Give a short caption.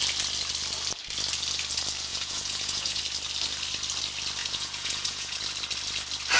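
Bathtub tap running, water gushing steadily into the tub.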